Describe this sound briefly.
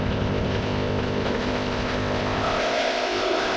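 Sport motorcycle engine running hard on a race track, its pitch climbing and falling repeatedly as the rider accelerates, shifts and brakes through the bends.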